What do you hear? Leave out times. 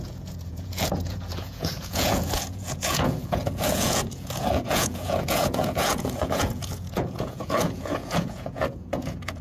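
Metal hive tool scraping old dark beeswax comb off a wooden hive frame: a run of irregular scraping strokes with sharp clicks of metal on wood.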